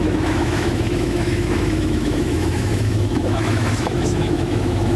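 Rescue boat's engine running steadily under way, with water rushing and splashing along the hull.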